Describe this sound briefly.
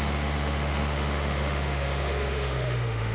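Engine of an old backhoe loader running steadily, heard from the operator's seat as the machine drives through deep snow. Its pitch steps down and back up several times.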